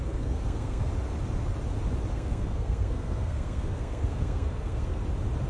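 Steady wind rumbling on the microphone over the wash of surf breaking on a sandy beach.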